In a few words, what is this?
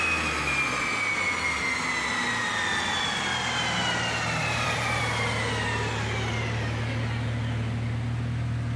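car engine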